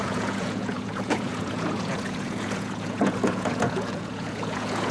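Water sloshing and lapping against a small boat's hull, over a faint steady low hum. A few sharp clicks or knocks come through, at about a second and a half, three, and three and a half seconds in.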